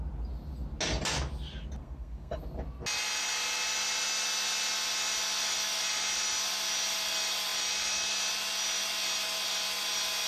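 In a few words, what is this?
paint sprayer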